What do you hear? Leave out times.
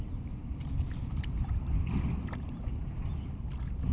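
Shallow water sloshing and splashing in uneven strokes as a person wades through a muddy pond, over a steady low rumble.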